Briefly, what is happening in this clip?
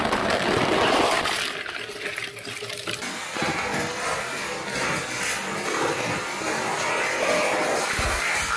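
Twin-shaft shredder grinding full plastic soda bottles, with crunching and cracking plastic as the bottles burst and the fizzy drink gushes and sprays out.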